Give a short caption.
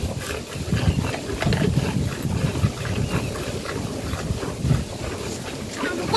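A cow being hand-milked: milk squirting in repeated short strokes into a steel pail, with faint voices in the background.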